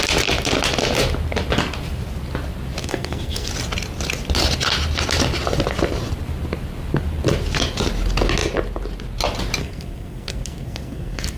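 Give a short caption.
Candy wrappers being crinkled and torn open by hand.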